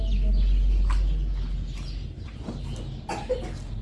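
Chickens clucking in short, scattered calls, over a low rumble that fades after about two seconds.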